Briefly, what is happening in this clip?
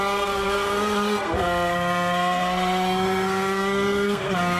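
Yamaha TZ250 two-stroke racing engine at full race pace, heard from onboard. The engine note climbs in pitch through the gears, breaks off briefly at each shift, and drops back when the throttle is rolled off for corners, several times over.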